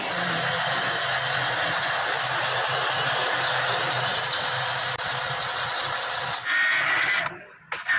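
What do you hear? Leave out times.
Pressure washer jet spraying water onto a split air conditioner's indoor coil and fins: a steady hissing spray over a low motor hum.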